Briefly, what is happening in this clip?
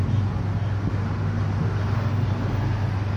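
Road traffic on the street below.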